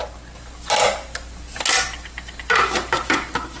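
Hard plastic parts of a Bosch food processor clattering and clicking as the slicing disc is turned over on its spindle and the lid is fitted onto the bowl. Several sharp knocks, the loudest about a second in; the motor is not running.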